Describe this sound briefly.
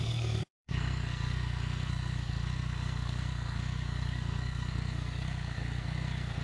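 Yamaha MT-09's three-cylinder (CP3) engine idling steadily through an aftermarket three-outlet silencer, in several takes joined by sudden cuts.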